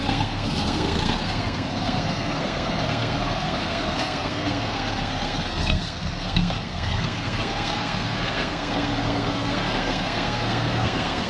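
Diesel engine of a farm tractor with a front dozer blade running steadily as it drives close by, with one short knock about halfway through.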